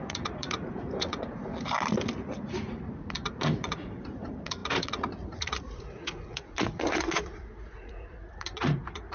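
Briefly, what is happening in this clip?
A set of car keys with a flip-key remote being handled, giving irregular clusters of sharp clicks and small rattles, like keys jangling and buttons being pressed.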